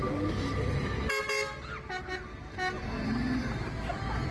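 Tractor horn honking: two loud blasts about a second in, then several shorter, quieter toots, over the low rumble of the parade tractor's engine running as it approaches.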